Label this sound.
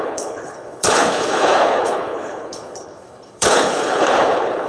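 pistol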